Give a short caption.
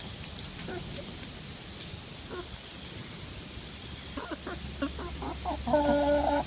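Chickens clucking softly now and then as they forage, in a few short runs of clucks.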